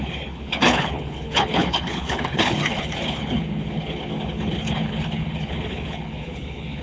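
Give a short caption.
SANY 220 hydraulic excavator's diesel engine running steadily under load while its steel bucket digs and pries at quarry rock.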